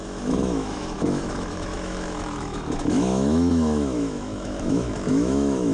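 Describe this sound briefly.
Dirt bike engine revving up and dropping back again and again as it is ridden over a rough trail.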